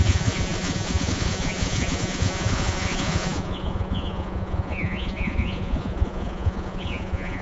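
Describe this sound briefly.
Songbirds chirping and calling in short, scattered phrases over a steady low background rumble.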